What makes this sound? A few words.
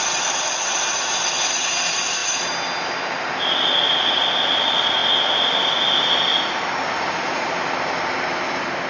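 train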